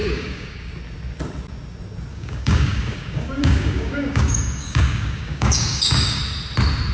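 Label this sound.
basketball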